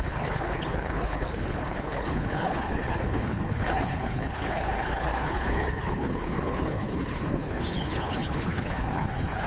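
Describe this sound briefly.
Go-kart engine running hard, heard from aboard the moving kart. Its note rises and dips again and again as the throttle is worked through the corners.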